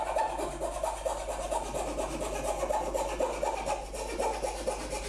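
Coping saw cutting a curve through a thin piece of wood: a rapid, steady run of up-and-down sawing strokes.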